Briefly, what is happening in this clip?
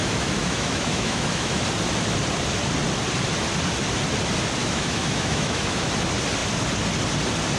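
Whitewater rushing steadily through and under a log jam, close by and loud, a continuous full hiss with no break.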